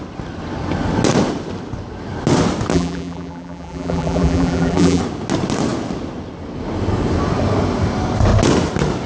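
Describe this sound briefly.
Aerial fireworks shells bursting in sharp bangs, about nine in all and some in quick pairs, over a continuous rushing noise between them.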